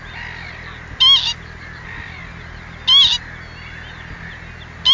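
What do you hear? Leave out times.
Common redshank calling.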